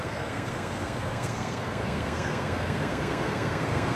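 Steady outdoor street background: a low rumble, like traffic, that slowly grows louder, with a few faint high chirps about one and a half seconds in.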